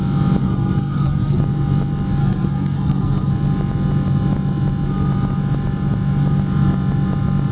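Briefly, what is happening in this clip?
Boeing 777 jet engines heard from inside the passenger cabin as the airliner moves along the runway: a steady low rumble with a constant engine whine over it.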